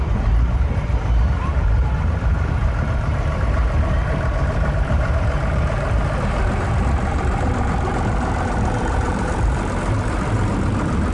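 A large vehicle's engine running at idle close by: a steady, loud, low rumble.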